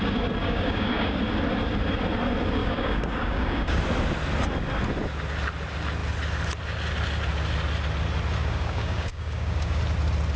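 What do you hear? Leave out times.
Jet airliner engines at takeoff power.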